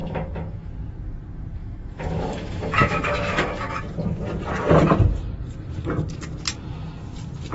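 Gloved hands pull a red PowerTwist link V-belt off a blower fan pulley and handle it. The links rub and scrape against the pulley and each other, then give a few light clicks. A faint low hum runs underneath.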